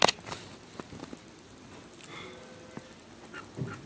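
A few faint clicks and taps of a plastic gel pen being handled and brought to notebook paper.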